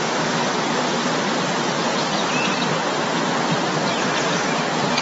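Steady rushing of a flowing creek, an even wash of water noise.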